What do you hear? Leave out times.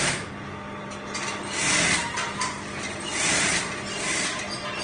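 Industrial lockstitch sewing machine.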